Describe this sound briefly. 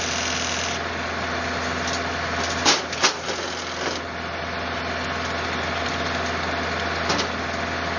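Tractor-mounted, PTO-driven Frontier WC1105 wood chipper running steadily on a John Deere 2038R compact tractor's diesel engine, with crackling, splintering bursts as limbs are fed in and chipped.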